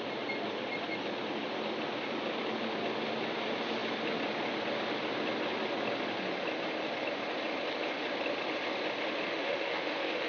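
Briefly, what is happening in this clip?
A Freightliner FLD112SD tri-axle dump truck's diesel engine runs with a loud, steady noise as the truck moves.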